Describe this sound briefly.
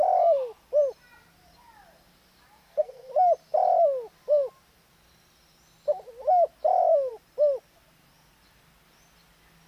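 Spotted dove (tekukur) cooing: three phrases of a few short, rising-and-falling coos each.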